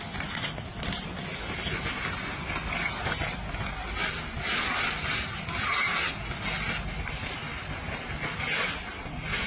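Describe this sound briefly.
Pop-up dome tent being unfolded and raised: the fabric rustles and scrapes in short bursts and the frame clacks.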